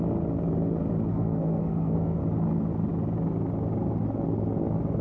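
Helicopter running steadily on the ground, its engine and rotor making a constant low drone.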